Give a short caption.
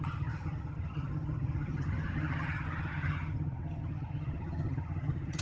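Honda Supra X 125D's single-cylinder four-stroke engine idling steadily, with a few light clinks and scrapes of metal near the exhaust.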